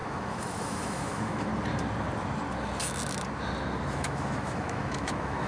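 Steady low rumble of outdoor vehicle and traffic noise, with a few light clicks in the second half and a short hiss about two and a half seconds in, as needle-nose pliers work a zip tie through.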